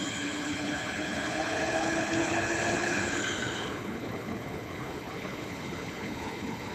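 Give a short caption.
Class 465 Networker electric multiple unit pulling away.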